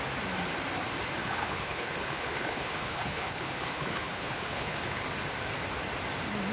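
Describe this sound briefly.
Steady rain falling, an even hiss with no breaks.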